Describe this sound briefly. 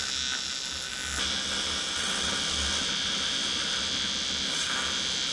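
Wire-feed (MIG) welding arc buzzing steadily while a crack beside a fin of a jet ski's jet pump housing is welded.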